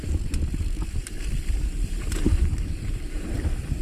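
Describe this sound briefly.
Mountain bike riding down a dry dirt singletrack.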